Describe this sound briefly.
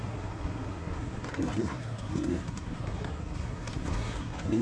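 Off-road motorcycle engine being ridden, its pitch rising and falling again and again as the throttle is opened and closed.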